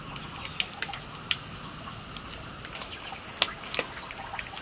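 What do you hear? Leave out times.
Light clicks, taps and clatters of metal tool parts being handled and fitted together: a chainsaw chain and bar and a hand-held angle grinder.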